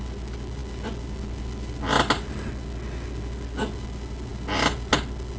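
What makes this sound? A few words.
sniffing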